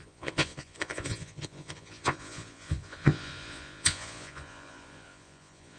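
AA batteries clicking and rattling into the plastic battery compartment of a FLIR thermal imaging multimeter: a quick run of small clicks. A little after three and a half seconds in comes a single sharper click as the meter's rotary selector dial is turned on.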